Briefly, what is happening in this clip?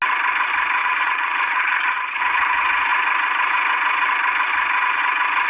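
Small electric motor and gearbox of a homemade toy tractor whirring steadily as it pulls a plow through sand.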